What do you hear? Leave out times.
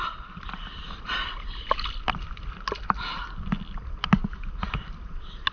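Water bubbling and sloshing around an action camera held by a snorkeler underwater, with a low rumble.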